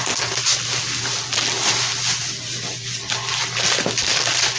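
Bubble wrap crinkling and rustling irregularly as it is handled and pulled off a package by hand.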